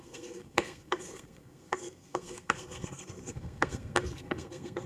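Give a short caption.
Chalk writing on a chalkboard: a string of quick, irregular taps and scratchy strokes.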